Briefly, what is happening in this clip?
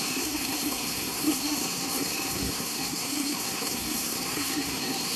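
Horizontal bandsaw mill running steadily while sawing a neem log: a constant high whine over a low hum, unchanging throughout.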